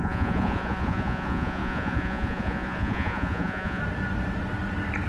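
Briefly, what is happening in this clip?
GO Transit diesel locomotive and bi-level commuter train pulling away: a steady low engine drone with rail noise, fading gradually as the train recedes.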